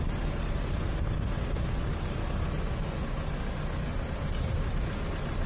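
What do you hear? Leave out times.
An ambulance van's engine running steadily at idle, a low rumble throughout.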